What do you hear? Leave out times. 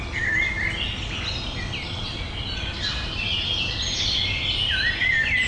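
Several songbirds singing at once, a continuous run of overlapping chirps and warbling phrases, over a faint low rumble.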